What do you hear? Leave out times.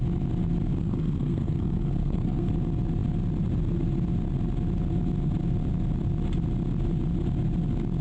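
Steady cabin noise of a Boeing 777-300 climbing after takeoff: a loud low rumble of engines and rushing air heard through the cabin, with a faint steady whine above it.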